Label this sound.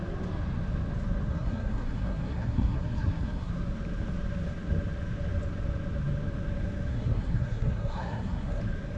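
vehicle engine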